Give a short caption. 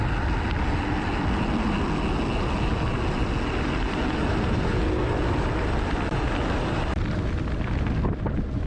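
Wind buffeting the microphone of a bicycle-mounted camera while riding, a steady loud rushing.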